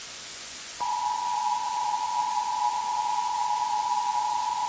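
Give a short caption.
Emergency Alert System two-tone attention signal.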